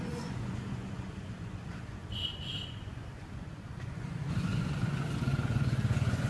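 Street traffic: a motor vehicle's engine running steadily, growing louder about two-thirds of the way through, with a brief high chirp near the middle.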